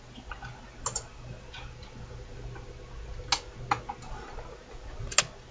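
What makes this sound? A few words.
computer mouse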